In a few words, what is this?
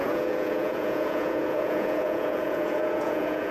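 steam whistle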